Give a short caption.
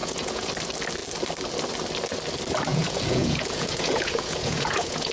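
Liquid bubbling in a pot over a wood fire that crackles with frequent sharp pops.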